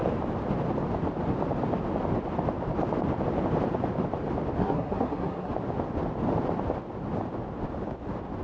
Vebron, France - Gargo mount
Climbing the Gargo mount. This is the most powerful wind I ever knew, with 130 km/h wind and 180 km/h bursts. Here is the summit. The wind is so powerful that my jacket is riven !